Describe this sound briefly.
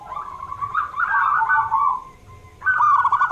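Zebra dove (perkutut) cooing.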